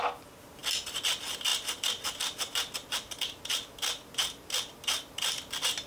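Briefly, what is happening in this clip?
Metal spoon rubbing ground ginger through a fine wire-mesh strainer.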